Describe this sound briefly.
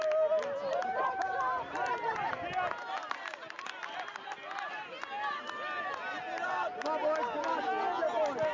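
Sideline spectators at a youth soccer match talking and calling out over one another, a steady babble of many voices just after a goal.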